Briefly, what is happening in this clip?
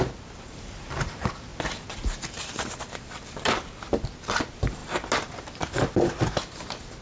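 A deck of oracle cards being shuffled by hand: irregular slaps and clicks of the cards against each other, a few sharper ones standing out.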